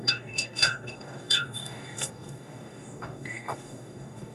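A few light clinks and taps of small hard art supplies being handled, some ringing briefly at the same pitch. They come mostly in the first two seconds, with a couple of fainter ones about three seconds in.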